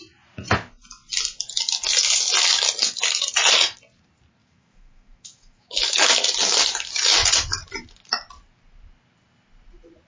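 Foil trading card pack wrapper crinkling and being torn open by hand, in two long crackly stretches, after one short sharp click.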